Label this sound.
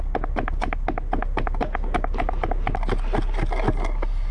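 pestle pounding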